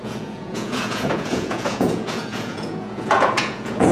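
Coffee-shop room noise with a few short knocks and clatters, the loudest about three and a half seconds in.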